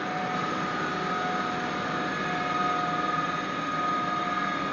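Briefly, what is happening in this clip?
SNCF BB 7200 electric locomotive with its Corail coaches pulling slowly away from the platform: a steady whine of several tones from its chopper traction equipment over the rumble of the moving train.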